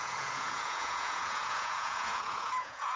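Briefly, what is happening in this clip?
RC car heard from a camera riding on its chassis while driving fast over asphalt: a steady rushing hiss of tyres and wind with a thin, steady motor whine.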